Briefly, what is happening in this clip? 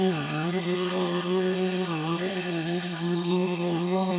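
Two-stroke gas chainsaw.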